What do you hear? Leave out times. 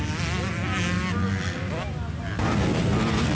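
Motocross bikes' engines revving hard on a dirt track, the pitch rising and falling with the throttle.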